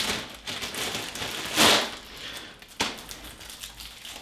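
Plastic packaging crinkling and a coiled metal-sheathed shower hose rattling as it is unwrapped and handled, in a few noisy bursts, the loudest about one and a half seconds in.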